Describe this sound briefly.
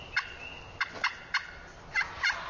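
Wild turkeys calling.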